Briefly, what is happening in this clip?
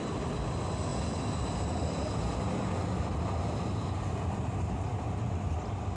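Calgary Transit CTrain light rail train running along street track close by.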